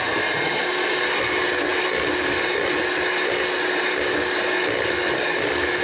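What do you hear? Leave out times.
A few light taps.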